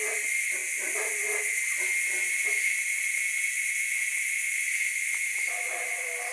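A monkey in the treetops calling in a rapid series, about four calls a second, dying away about two and a half seconds in, with a longer held call near the end. Under it runs a steady high-pitched insect drone.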